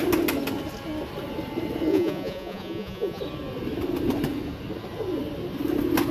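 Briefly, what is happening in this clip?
Domestic pigeons cooing over and over, one low coo following another.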